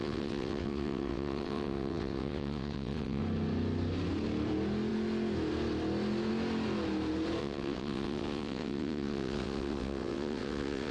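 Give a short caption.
A mega truck's big engine revving hard through a mud bog pit, its pitch wavering up and down as the tyres churn.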